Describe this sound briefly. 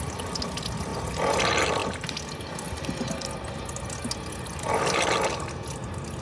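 Meltwater running and dripping as a cooler is drained through a hose by a small battery-powered electric faucet pump, with three brief louder bursts of noise.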